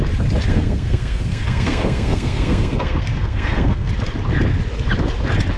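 Wind buffeting an action camera's microphone on a mountain bike ridden fast over rough grass, a steady loud rumble with scattered short knocks from the bike.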